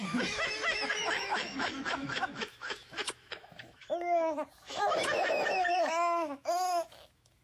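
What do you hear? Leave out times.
Baby laughing in quick repeated bursts.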